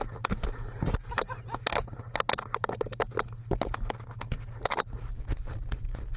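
ATV engine idling with a steady low hum, under frequent sharp clicks and rattles.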